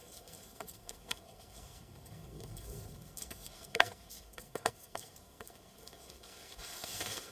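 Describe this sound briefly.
Paper towel wiping oil onto a wooden chopping board: a faint scratchy rustle of paper rubbing on wood, with paper crinkling and a few small knocks.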